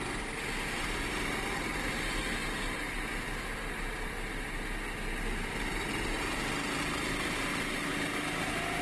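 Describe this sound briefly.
Rental go-kart engines heard from the kart itself in a rolling race start.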